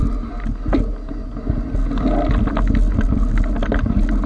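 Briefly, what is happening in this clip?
Mountain bike ridden over a dirt forest trail, heard from a camera carried along on the ride: continuous tyre-on-dirt noise and frame rattle, with frequent knocks and clatters as the bike goes over bumps.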